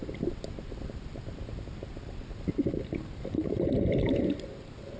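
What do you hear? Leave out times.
Muffled underwater gurgling and bubbling, heard through a submerged camera's waterproof housing, with scattered clicks.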